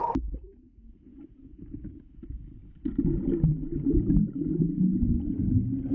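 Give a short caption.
Muffled underwater sound picked up by a GoPro held beneath the pond surface: a shifting low rumble and knocks, with all the higher sound cut off.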